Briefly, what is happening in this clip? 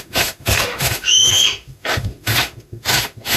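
Kitchen knife chopping vegetables on a cutting board.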